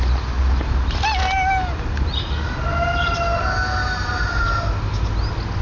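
Long-haired black cat meowing, about a second in: a short meow that rises and then holds its pitch.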